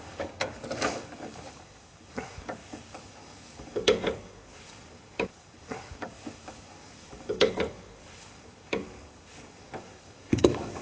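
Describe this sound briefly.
Hand tools and metal pulley parts being handled while the pulleys are refitted with taper bushes for a toothed-belt drive: scattered, irregular clicks, clinks and knocks.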